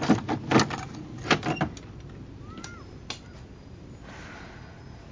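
Keys jangling and clicking at a door lock for about two seconds, then a single latch click a little over three seconds in as the door is opened.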